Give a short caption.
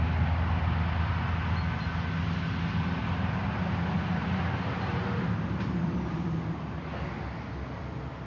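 Car driving, with a steady engine hum and road noise.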